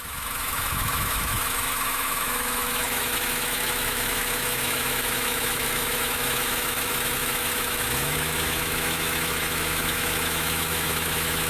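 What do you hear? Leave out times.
Honda Civic's four-cylinder engine idling steadily at operating temperature.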